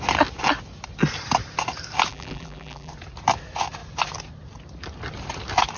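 Kitchen knife chopping onion on a wooden cutting board: irregular crunchy cuts and knocks of the blade on the board, the sharpest strikes about two, four and five and a half seconds in. The cook complains that this knife cuts poorly.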